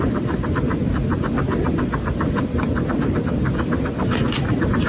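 Guinea pig chewing its food, a quick, steady run of small crunching clicks about six a second, with a few louder crackles near the end.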